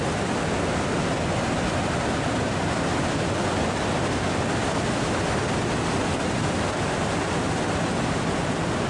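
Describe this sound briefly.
Steady rushing noise of a violent coastal storm, with wind, rain and surf blending into an even hiss that holds its level and has no distinct gusts or wave crashes.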